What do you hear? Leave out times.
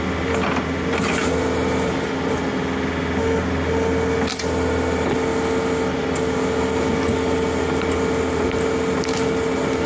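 John Deere compact utility tractor's diesel engine running steadily under load while its backhoe hydraulics whine, as the bucket digs and pries out a tree stump. Scattered sharp cracks and knocks come from roots and wood breaking.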